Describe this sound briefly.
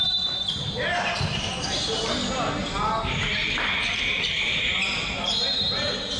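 A basketball bouncing on a hardwood court again and again in a large, echoing sports hall, with players' voices calling and a few short high squeaks.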